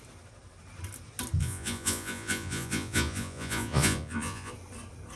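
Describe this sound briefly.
A nut being turned by hand onto a cistern-to-pan bolt of a close-coupled toilet.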